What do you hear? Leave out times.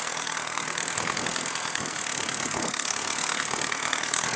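1953 Ford Jubilee tractor's four-cylinder gasoline engine running under load as it pulls a two-bottom plow through unplowed sod.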